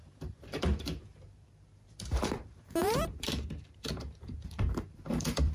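Irregular soft knocks and thumps with fabric rustling as cats move about on a blanket-covered sofa. About three seconds in there is a short rising call.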